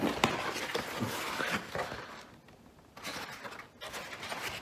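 Cardboard pizza box being handled: rustling and scraping with small clicks as it is slid and picked up, with a brief near-silent pause midway.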